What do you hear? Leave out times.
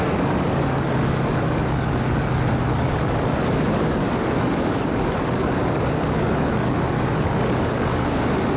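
Flexwing weight-shift microlight's engine and propeller running steadily, loud and unbroken, over a constant rush of noise.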